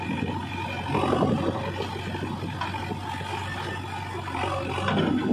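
Diesel engines of a JCB 3DX backhoe loader and a Mahindra tractor running at a steady low speed, a constant low hum under a rough rumble that grows louder near the end.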